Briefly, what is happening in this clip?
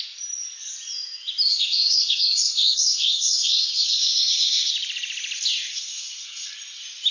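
Songbirds singing in repeated phrases of rapid high chirps.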